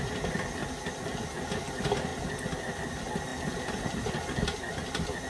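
KitchenAid stand mixer running at a raised speed, its beater kneading a stiff dough in the steel bowl: a steady motor whine with irregular low thudding.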